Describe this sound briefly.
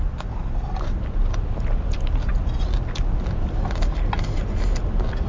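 Close-miked eating sounds: a metal spoon scraping and clinking against an enamel bowl, with chewing, over a steady low rumble.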